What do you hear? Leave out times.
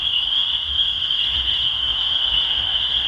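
A chorus of spring peepers: many high-pitched peeps overlapping into one unbroken shrill trill.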